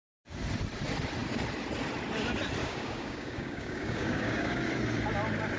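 Low, steady rumble of a motor vehicle engine running, with a man's voice starting near the end.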